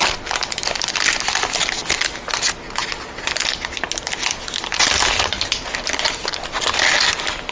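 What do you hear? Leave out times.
Wrapper of a small Toblerone chocolate bar being peeled and torn open by hand, a dense run of crinkling and crackling.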